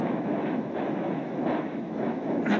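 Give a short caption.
Explosive volcanic eruption on the soundtrack of old eruption footage.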